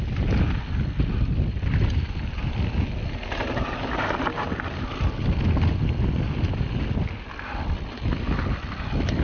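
Wind buffeting the microphone of a camera on a mountain bike riding fast down a trail, with a steady low rumble and the crackle of tyres running over loose gravel.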